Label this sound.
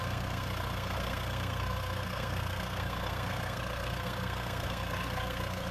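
tractor engine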